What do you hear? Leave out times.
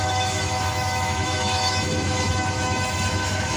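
Ferromex diesel freight locomotive's air horn blowing a chord in several blasts.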